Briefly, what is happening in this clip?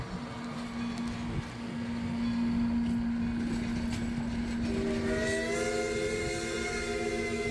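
Vintage passenger cars rolling past with a steady low hum.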